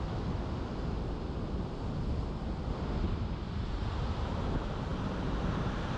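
Wind buffeting the microphone over the steady wash of ocean surf: a continuous rushing noise, heaviest in the low end, with no breaks.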